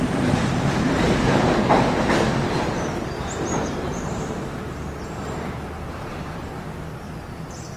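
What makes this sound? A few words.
vehicle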